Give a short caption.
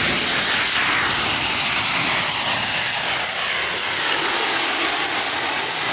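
Boeing 737 jet airliner's CFM56 turbofan engines as it passes low overhead on landing approach.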